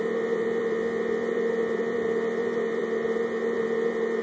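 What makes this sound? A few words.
hum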